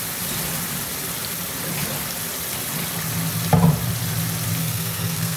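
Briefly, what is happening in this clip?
Chicken pieces and green chilies frying in shallow oil in a wok, a steady sizzle, over a low steady hum. A few short knocks.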